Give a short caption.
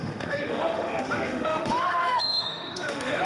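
Basketball game play on a hardwood gym floor: the ball bouncing, sneakers squeaking in short high chirps, and players and spectators calling out, all echoing in the hall.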